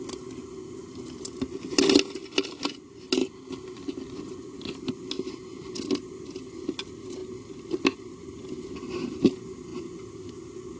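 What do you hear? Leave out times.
Close-up crackling and crunching of a brown katydid chewing on the body of a green long-winged katydid it has caught, with irregular clicks and scrapes.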